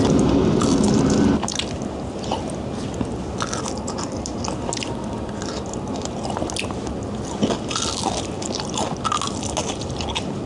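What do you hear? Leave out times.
Close-miked chewing and biting of crispy fried boneless chicken feet.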